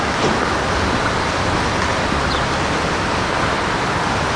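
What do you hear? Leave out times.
Street traffic noise.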